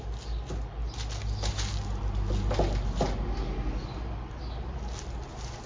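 Plastic shrink-wrap bags and film rustling and crinkling as they are handled. There is a sharp click at the start and a few light taps, over a steady low hum.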